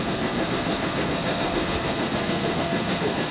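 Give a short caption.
Military helicopter's turbine engine and rotor running steadily, heard at the open cabin door: a constant whine with a fast, even rotor beat.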